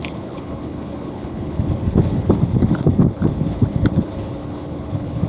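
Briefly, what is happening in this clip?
A cat eating meat and dry kibble from a plastic tray.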